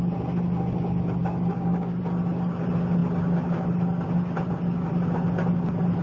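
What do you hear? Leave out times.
PE film agglomerator running, its motor and rotor blades spinning in the drum as plastic film is fed in: a steady machine drone with a low hum and a fainter higher whine.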